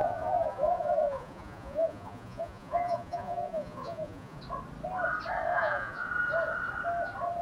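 Spotted dove cooing: a long run of short, arched coos following one another closely. Higher chirps from another bird join in over the middle of the stretch.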